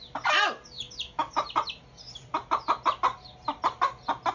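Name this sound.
chicken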